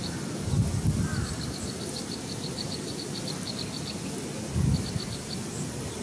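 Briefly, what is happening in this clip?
An insect chirping in runs of rapid, evenly spaced high pulses with short pauses between runs, over a low rumble.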